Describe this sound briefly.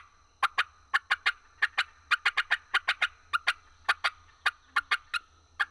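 Osceola wild turkey gobblers gobbling loudly at close range.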